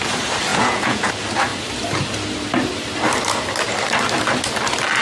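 Handling of a cardboard box and a clear plastic parts tray: irregular taps, scrapes and crinkles, busier in the second half as the tray is lifted out.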